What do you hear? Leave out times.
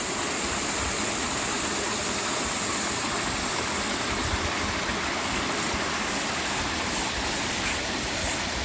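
Creek water rushing and splashing steadily over a small waterfall.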